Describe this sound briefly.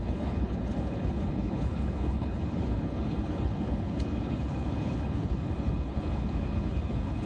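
Airbus A320 engines at takeoff thrust heard from inside the cabin: a loud, steady rumble with faint steady whining tones over it, and jolts from the wheels on the runway during the takeoff roll.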